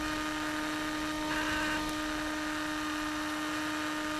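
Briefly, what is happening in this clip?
A small electric RC plane in flight, heard from its onboard camera.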